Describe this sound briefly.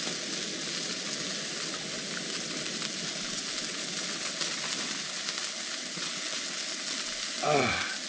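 Rib-eye steak sizzling steadily as it fries over a pump-pressurized camp stove.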